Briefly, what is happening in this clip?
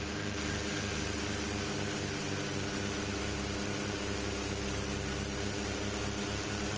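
Multirotor drone's motors and propellers humming steadily as it flies, picked up by its onboard camera.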